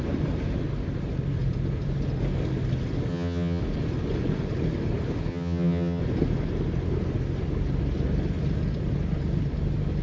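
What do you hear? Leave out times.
A vehicle driving, heard from inside the cab: a steady low engine hum and road rumble.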